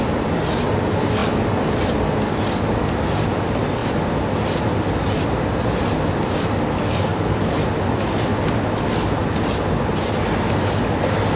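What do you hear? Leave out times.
Frottage rubbing.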